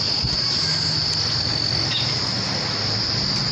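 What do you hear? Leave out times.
Steady, high-pitched insect chorus: an unbroken trill that keeps on without pause.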